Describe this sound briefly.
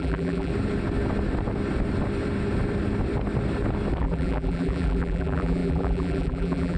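Three outboard motors on a fishing boat running steadily at cruising speed, giving an even drone. The rush of water and wind around the moving boat runs under it.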